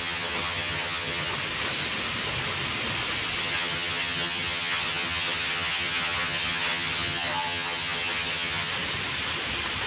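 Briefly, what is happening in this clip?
Heavy rain pouring steadily onto wet paved ground, an even, unbroken hiss.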